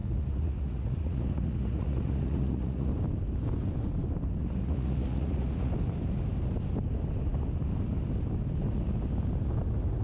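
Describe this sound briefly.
Steady wind and road noise from a moving car: a constant low rumble with wind buffeting the microphone.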